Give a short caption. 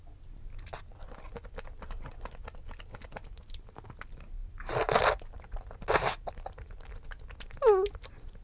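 Close-miked eating sounds: wet chewing and mouth clicks while eating chewy rice cakes in cream sauce.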